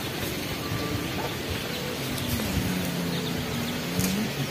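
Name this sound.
footsteps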